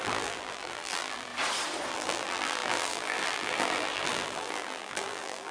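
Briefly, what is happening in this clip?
Punches and kicks landing on training pads and gloves during kickboxing pad drills: irregular sharp slaps and thuds.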